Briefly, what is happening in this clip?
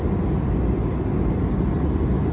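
Steady cabin roar of an Airbus A321-211 in descent: engine and airflow noise heavy in the low end.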